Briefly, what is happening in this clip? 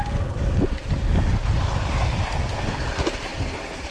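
Wind buffeting the camera microphone on a mountain bike descent, over knobby tyres rolling on a dirt and gravel trail.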